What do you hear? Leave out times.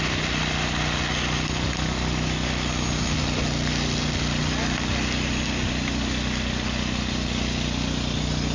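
Six-rotor agricultural spraying drone with a 20-litre tank flying low while spraying, its rotors making a steady hum of several low tones.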